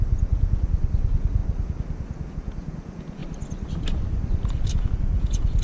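Wind buffeting the microphone with a low rumble that eases off about halfway through, then a scatter of short, sharp clicks over the last couple of seconds.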